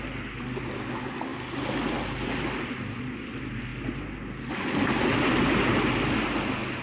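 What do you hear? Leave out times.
Sea waves washing on the shore.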